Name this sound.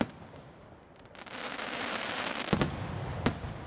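fireworks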